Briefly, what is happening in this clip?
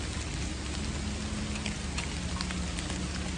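Small fish fillets sizzling in a pot over a camp stove: a steady hiss with scattered crackles and ticks.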